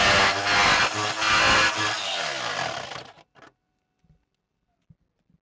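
Corded jigsaw cutting through the sheet-metal fender of a Land Rover Discovery 2 for the snorkel opening. It runs loud for about three and a half seconds, then cuts off suddenly.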